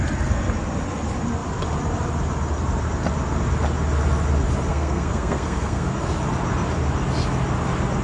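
Steady chirring of forest insects, with a low rumble on the microphone and a few faint ticks.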